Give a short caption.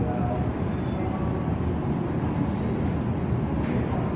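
Steady, even background rumble and hiss.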